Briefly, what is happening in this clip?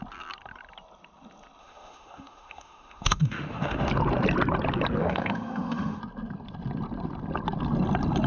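Underwater sound of a speargun shot.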